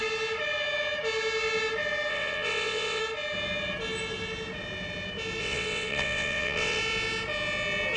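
German fire engine's two-tone siren (Martinshorn) sounding, switching steadily between a low and a higher note about every two-thirds of a second.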